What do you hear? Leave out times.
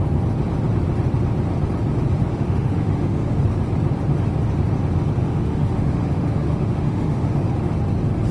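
Diesel engine of a Hino Blue Ribbon city bus idling steadily, heard from inside the passenger cabin.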